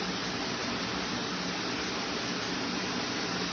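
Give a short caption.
Steady background hiss with a faint low hum, unchanging throughout.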